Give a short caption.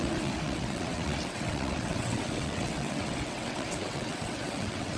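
Steady rain falling over a paved courtyard.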